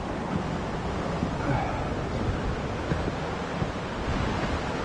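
Mountain stream rushing over rocks, a steady, even rush of water.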